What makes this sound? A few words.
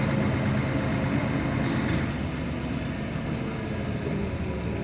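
bus engine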